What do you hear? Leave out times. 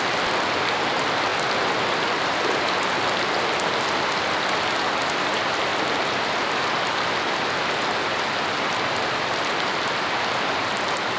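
Steady summer rain falling on a wet surface: an even hiss with a fine ticking of individual drops striking.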